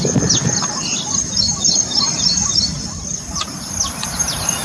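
Small birds chirping in quick, falling notes over a steady high insect drone; a second, higher insect buzz joins about three and a half seconds in. There is a single thump about half a second in.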